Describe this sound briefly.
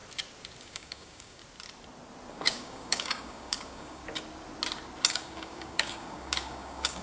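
Light, scattered metallic clicks and taps of a small open-end wrench working the nut and bolts of a handlebar phone-mount clamp as it is tightened.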